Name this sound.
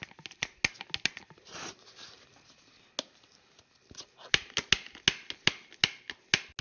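cordless driver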